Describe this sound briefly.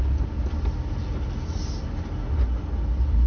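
A 2021 Ford Bronco's engine running at low speed as it crawls over rock, a steady low rumble with a few brief knocks.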